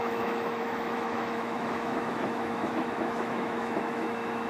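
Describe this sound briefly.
Running noise inside a JR East E531 series electric train's motor car (MoHa E530) moving at speed: a steady hum of traction motors and wheels on rail, with a motor tone that climbs slowly in pitch and a few faint clicks.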